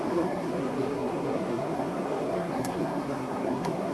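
Steady cabin noise of a Boeing 747-400 taxiing, heard from the upper deck: the engines' hum and the rumble of the airframe, with no change in level.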